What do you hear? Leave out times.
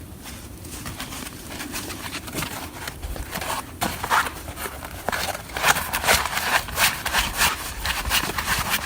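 Footsteps crunching on snowy leaf litter, with rustling and clicking as grey metal pipe sections are handled and fitted.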